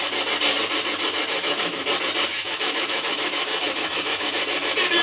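Spirit box sweeping through radio frequencies: choppy radio static that pulses evenly several times a second.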